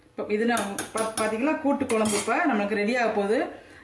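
A steel spoon stirs a thick lentil-and-greens kootu in an aluminium pressure-cooker pot, clinking and scraping against the metal several times. A voice carries on over the stirring through most of this stretch.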